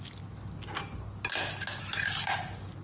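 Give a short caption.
Metal spoon scraping and clinking against the inside of a stainless steel mixer-grinder jar as ground masala paste is scraped out.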